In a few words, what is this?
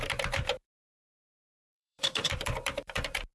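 computer keyboard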